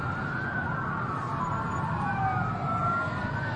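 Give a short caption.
Several emergency-vehicle sirens wailing at once and out of step, each sweep rising quickly and falling more slowly, over a low traffic rumble.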